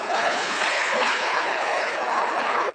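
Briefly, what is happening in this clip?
Ice hockey play heard close at the boards: skate blades scraping on the ice and players' voices calling out, with sharp knocks of sticks or the puck.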